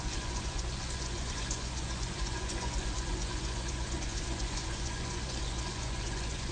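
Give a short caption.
A hedgehog scratching itself and snuffling: faint, rapid, crackly little scratches over a steady low hum.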